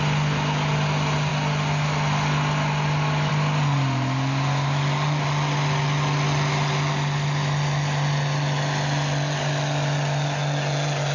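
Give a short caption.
John Deere pulling tractor's diesel engine running hard at full throttle, dragging a weight-transfer sled.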